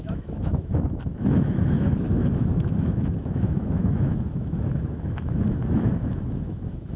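Wind buffeting the microphone outdoors, a low, irregular rumble.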